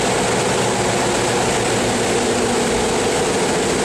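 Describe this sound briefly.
Steady running noise of a passenger train at speed, heard from inside the carriage: a constant rumble of the wheels on the rails and the car body, with no let-up or change.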